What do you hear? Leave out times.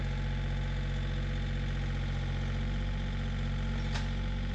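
Compact John Deere tractor's diesel engine running steadily as its front loader pushes a floating dock toward the water.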